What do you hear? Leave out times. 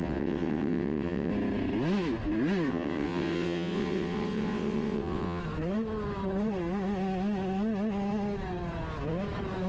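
Yamaha YZ125's single-cylinder two-stroke engine under hard riding, heard from on the bike: the engine note climbs through the gears, drops, and climbs again over and over, with quick throttle blips and chops around the turns.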